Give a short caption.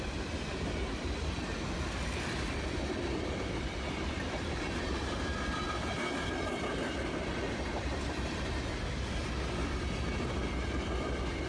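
Freight cars of a mixed freight train (tank cars, covered hoppers and boxcars) rolling past close by: a steady rumble and clatter of steel wheels on the rails.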